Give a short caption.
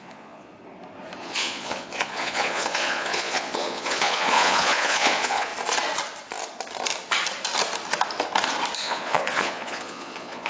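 Paper and cardboard packaging being handled and torn open by hand.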